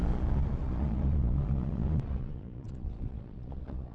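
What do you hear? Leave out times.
Outboard motor running a boat across the lake at speed, with wind buffeting the microphone and water rushing past the hull; a steady engine whine comes and goes.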